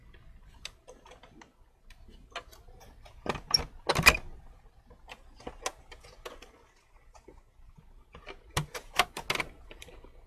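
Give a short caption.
Irregular plastic-and-metal clicks and knocks as an Xbox Series S's metal-shielded internal chassis is handled and fitted into its white plastic outer case.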